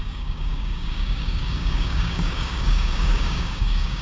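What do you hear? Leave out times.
Motorcycle engine pulling steadily uphill, with the rush of wind over the camera microphone.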